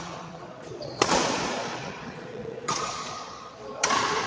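Badminton rackets striking a shuttlecock during a doubles rally: three sharp hits about 1, 2.7 and 4 seconds in, each echoing in a large hall. The last is a smash.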